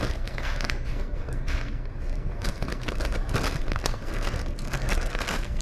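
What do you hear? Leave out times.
Thin clear plastic bag crinkling continuously as a stack of trading cards is handled and unwrapped, with many small sharp crackles.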